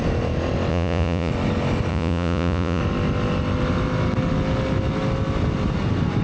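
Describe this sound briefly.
ATV engine running under way, its pitch climbing and easing off as the throttle opens and backs off.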